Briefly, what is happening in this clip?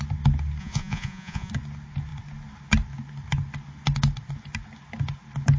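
Raindrops striking a GoPro dome housing right at the microphone: an irregular patter of sharp taps and low knocks, some drops landing much harder than others, over a faint steady hiss of light rain.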